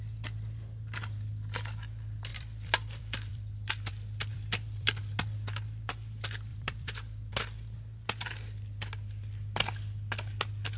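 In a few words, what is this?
knocks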